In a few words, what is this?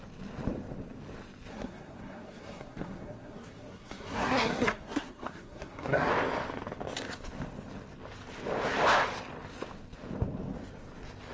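sponge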